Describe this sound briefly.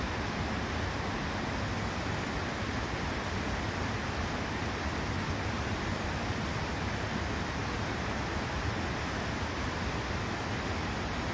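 Steady rush of a waterfall and the creek's rapids pouring over rocks.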